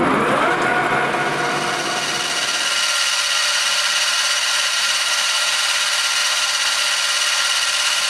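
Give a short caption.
Metal lathe running with a drill bit in its chuck.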